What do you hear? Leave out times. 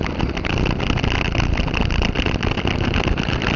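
Briggs & Stratton LO206 single-cylinder four-stroke kart engine running at racing speed, its revs rising and falling as the kart goes through the corners.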